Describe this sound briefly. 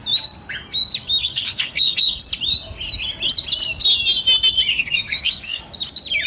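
Female Oriental magpie-robin singing without a break: a rapid, varied stream of whistles, slurs and chirps.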